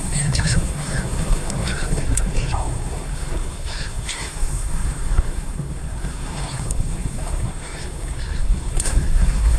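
A flock of seabirds calling again and again in short arched cries as they work the water, feeding over a school of fish, over a low steady hum and wind-and-water noise.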